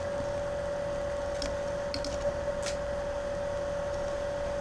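A handful of single computer mouse clicks, spaced irregularly, over a steady faint hum.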